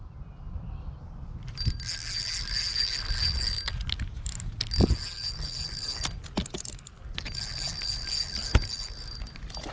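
Spinning fishing reel being cranked, its gears giving a steady high whir in three stretches with short pauses and a few sharp clicks, starting about two seconds in. Low wind rumble on the microphone underneath.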